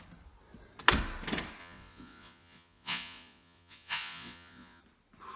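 Three sharp knocks or clicks, the first and loudest about half a second in with a low thump, the others about two and a half and three and a half seconds in, amid handheld camera rustle. A faint steady hum begins near the end.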